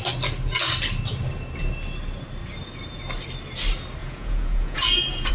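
Scattered small clicks and brief rustles of handling, the loudest about half a second in, over a faint steady high-pitched tone.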